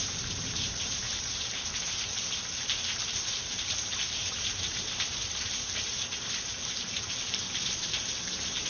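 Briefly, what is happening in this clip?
Steady downpour of rain, with low rolls of thunder.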